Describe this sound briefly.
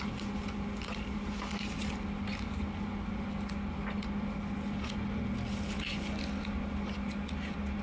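Pages of a paperback textbook being turned and leafed through: faint irregular paper rustles and flicks, over a steady low hum.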